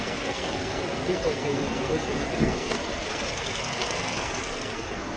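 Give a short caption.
Indistinct voices of people talking, over steady outdoor background noise.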